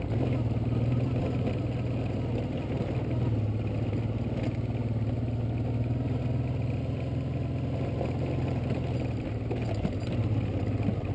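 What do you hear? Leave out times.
Honda Transalp's V-twin engine running at low, slightly varying revs while the motorcycle is ridden over a rough, rocky track.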